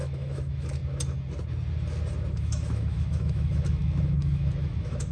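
A low steady mechanical hum, with a few light clicks and scrapes of hand work on the engine's underside.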